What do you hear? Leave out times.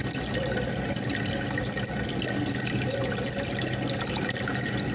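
Aquarium water bubbling and trickling steadily.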